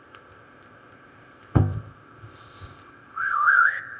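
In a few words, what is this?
whistle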